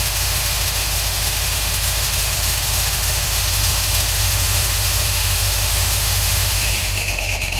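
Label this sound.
truck engine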